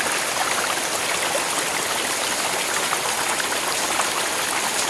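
Small river flowing, a steady rush of water.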